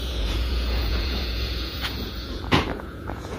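Near-quiet room tone with a faint low hum, broken by a light click about two and a half seconds in.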